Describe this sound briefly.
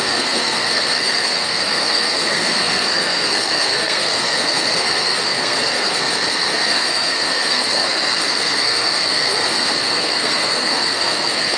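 Steady insect chorus, a continuous high trill with a fast, even pulsing above it, over a soft even hiss.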